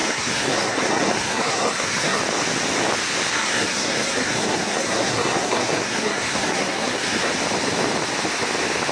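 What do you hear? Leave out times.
Ocean surf breaking and washing in, a steady rush of waves.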